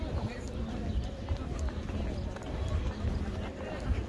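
Footsteps of a person walking on pavement, irregular short knocks, over a steady low rumble of wind on the microphone, with a voice faintly in the background.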